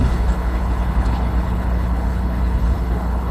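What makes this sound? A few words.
vending machine door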